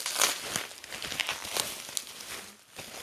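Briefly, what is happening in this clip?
Bubble wrap and paper towel packing being pulled apart and unwrapped by hand.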